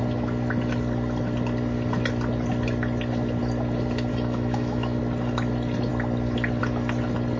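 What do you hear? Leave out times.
Aquarium sponge filter bubbling and trickling: many small water drips and pops over a steady low hum.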